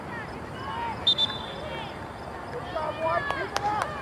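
Open-air voices of players and spectators calling and talking across a soccer field, with a short, high, whistle-like tone about a second in and a few sharp knocks near the end.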